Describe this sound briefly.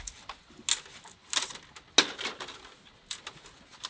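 Thin bamboo strips clicking and rustling as they are woven through a bamboo basket, an irregular stream of sharp ticks.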